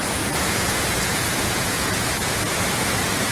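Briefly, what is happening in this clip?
A tall waterfall: a steady, even rush of falling water.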